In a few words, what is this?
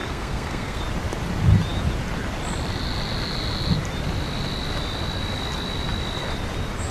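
rain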